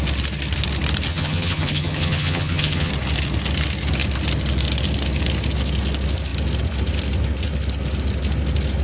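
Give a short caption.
A vehicle's engine idling steadily with a constant low rumble, heard from inside the cabin.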